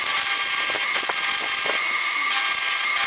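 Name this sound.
arc welder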